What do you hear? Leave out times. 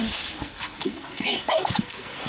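Children and adults talking over one another.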